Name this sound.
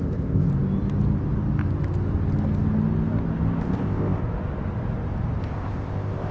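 vehicle engine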